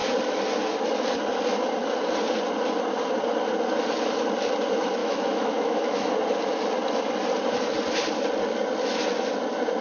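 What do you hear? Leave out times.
Pressurised liquid-fuel camping stove burning steadily under a covered pot, a continuous rushing hiss.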